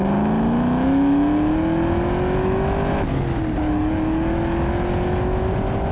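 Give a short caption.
2003 Mustang Cobra's supercharged 4.6-litre DOHC V8 (VMP 2.3 blower, long-tube headers, X-pipe and Bassani catback) pulling hard.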